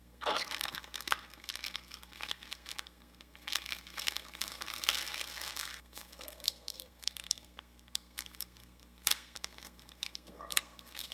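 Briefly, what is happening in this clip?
Thin clear plastic wrap crinkling and crackling as it is peeled off a Nendoroid figure's parts by hand, in irregular bursts with short pauses.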